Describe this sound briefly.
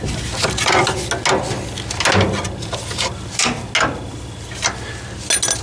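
Wrench working on the fittings of a Beckett oil burner: irregular metallic clicks and taps with short pauses between them.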